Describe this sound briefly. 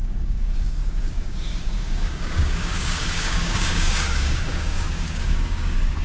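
Jeep Gladiator driving slowly over a rough dirt trail, heard from inside the cab: a steady low engine and drivetrain rumble with scattered knocks and rattles from the bumpy ground.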